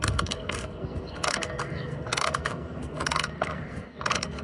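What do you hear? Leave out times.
Socket ratchet wrench with a 10 mm socket loosening a bolt.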